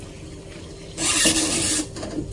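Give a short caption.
Spatula stirring rice vermicelli in a small pot of boiling water, with two short rasping scrapes of the utensil against the pot.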